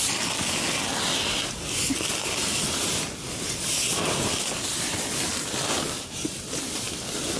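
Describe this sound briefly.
Rustling and swishing of a Marmot CWM down sleeping bag's shell fabric as it is handled, pushed down and compressed for packing.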